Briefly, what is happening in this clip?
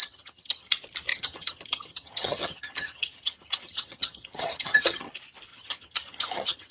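Two people eating steamed buns: close-up chewing and mouth clicks in a dense, irregular run, with chopsticks and a spoon clinking against bowls and plates.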